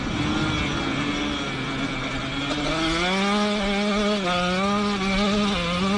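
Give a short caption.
Dirt bike engine running under way.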